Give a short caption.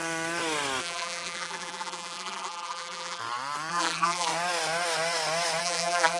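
1970s McCulloch Pro Mac 1010 two-stroke chainsaw running at full throttle while ripping a large log lengthwise, its engine pitch sagging under load and picking back up again and again.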